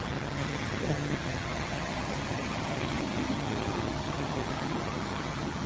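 Ocean surf breaking and washing up the beach in a steady rush, with a low rumble of wind on the microphone.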